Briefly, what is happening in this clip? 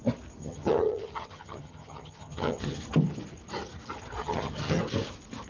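Dogs barking in quick, irregular bursts.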